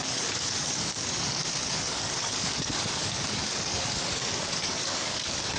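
Hailstorm: rain and hail falling steadily onto bare ground, an even hiss with a few faint ticks scattered through it.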